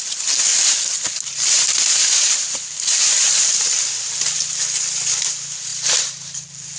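Leafy vines and dry stalks rustling as they are pulled down and tossed onto a pile, in irregular bursts with a few sharp cracks.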